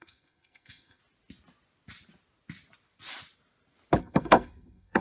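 Soft scuffing steps about every half second, then a quick cluster of loud, sharp knocks about four seconds in.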